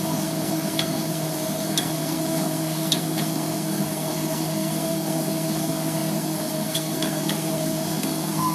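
Treadmill running: a steady motor hum with faint light ticks every second or so.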